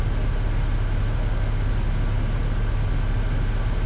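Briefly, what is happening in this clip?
A steady mechanical drone with a strong low hum that stays unchanged throughout.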